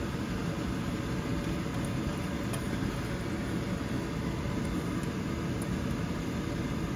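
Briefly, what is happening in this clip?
Steady low rushing hum of a kitchen exhaust fan running over the gas stove, with a few faint light ticks.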